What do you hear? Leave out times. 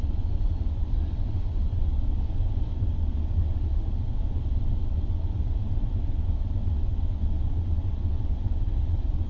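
A steady low rumble throughout.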